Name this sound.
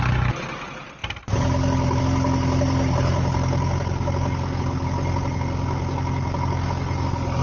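engine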